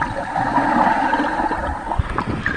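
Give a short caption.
Water gurgling and sloshing around a camera held underwater by a snorkeler.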